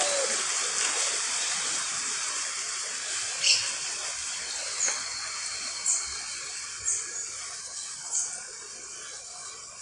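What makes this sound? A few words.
bird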